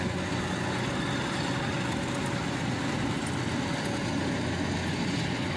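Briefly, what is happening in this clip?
Kubota 105 rice combine harvester working at full speed, a steady engine and threshing drone.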